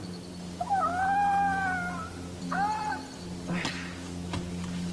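Two drawn-out wailing calls, a long one that rises and falls and then a shorter one, over a steady low hum that cuts off near the end. A single sharp click comes about three and a half seconds in.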